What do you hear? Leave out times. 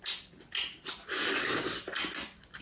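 Spicy crayfish tails being crunched and chewed close to the microphone, eaten whole one per mouthful: a quick run of sharp, crackling crunches.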